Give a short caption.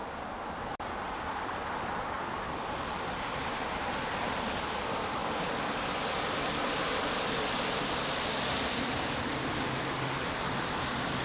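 Steady waterfront ambient noise.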